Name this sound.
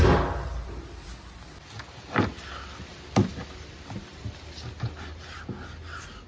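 knife chopping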